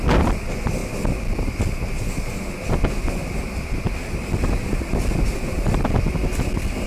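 Moving train heard from inside the carriage: a steady low rumble with irregular rattles and clanks, a steady high whine, and wind buffeting the microphone.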